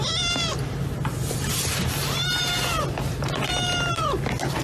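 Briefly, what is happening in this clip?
Kitten meowing over and over.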